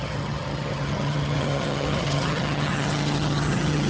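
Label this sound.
motor vehicle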